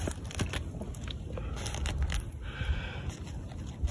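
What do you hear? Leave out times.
Short-beaked echidna digging in roadside gravel and soil. Its claws and snout make irregular scratches and small clicks of shifting stones.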